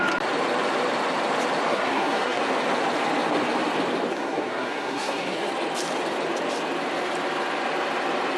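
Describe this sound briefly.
Big diesel engine of a green farm machine running steadily: a dense, even mechanical drone.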